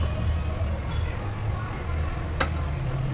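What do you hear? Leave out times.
Hands kneading a small batch of wheat-flour dough in a steel bowl on a stone counter, over a low rumble.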